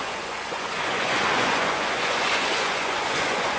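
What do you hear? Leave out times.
Small waves breaking and washing up a sandy beach.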